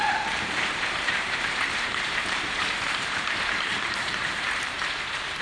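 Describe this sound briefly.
Audience clapping, a dense patter of many hands that slowly dies away.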